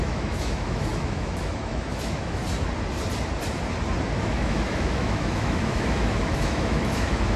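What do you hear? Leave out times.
Hurricane wind howling steadily against a house, with frequent sharp knocks and rattles from the building being buffeted.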